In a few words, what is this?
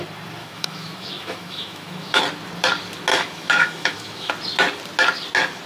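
frying pan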